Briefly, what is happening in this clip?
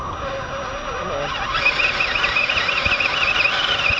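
Electric motor and gear drive of a radio-controlled scale rock crawler whining as the truck creeps over rock.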